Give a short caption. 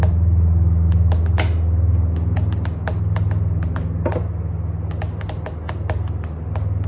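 Long fingernails tapping and clicking on a tablet's touchscreen, many quick irregular taps, over a steady low hum.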